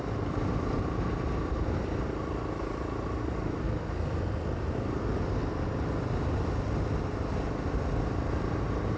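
Steady engine and road noise from the vehicle being driven, with a rumble in the low end and a faint steady whine above it.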